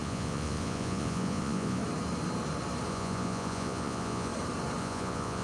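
Small homemade diesel burner firing with a steady rushing noise of flame and forced air.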